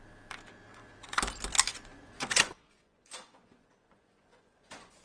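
A quick run of sharp clicks and clacks, the loudest sounds here, ending suddenly, followed by two fainter single clicks.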